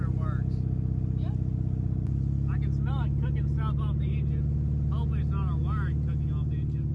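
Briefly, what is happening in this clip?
A 1971 VW Beetle's air-cooled flat-four engine running while driving, heard from inside the cabin. Its note steps up and down in pitch a few times.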